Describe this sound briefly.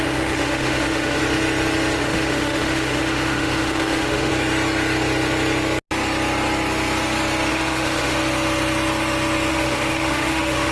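The 13-horsepower engine of a high-pressure sewer jetter running steadily under load, with water jetting through the hose into a grease-clogged drain.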